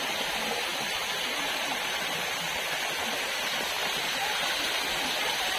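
Small rocky stream running over stones into a pool, a steady rush of water.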